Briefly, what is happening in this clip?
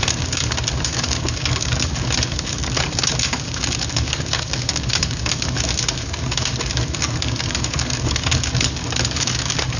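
Glowing lump charcoal burning, giving off many small, irregular crackles and pops over a low steady rumble.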